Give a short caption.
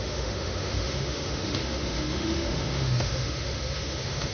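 Chapli kababs deep-frying in a wide pan of oil, with a steady sizzle and bubbling over a low engine rumble from an idling vehicle.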